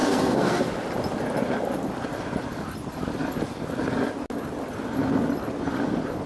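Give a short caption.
A dog sled moving over packed snow behind a running husky team.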